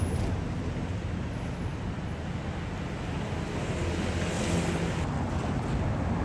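City street noise: traffic going by with a steady low rumble, and wind on the microphone. It swells briefly about four and a half seconds in, as a vehicle passes.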